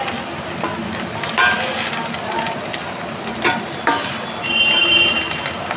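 A wooden spatula stirs and scrapes radish and radish-leaf bhujiya around a black wok over a faint sizzle, with a few sharper scrapes about one and a half and four seconds in.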